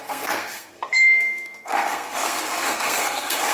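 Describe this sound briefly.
A zebra roller blind being raised by its pull cord.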